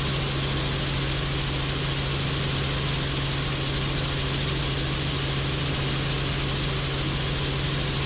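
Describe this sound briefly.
Helicopter in flight: a steady, unbroken engine and rotor drone with a strong low hum, holding constant throughout.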